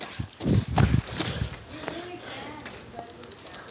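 A few muffled low thumps about a second in, then faint, distant voices and scattered light clicks.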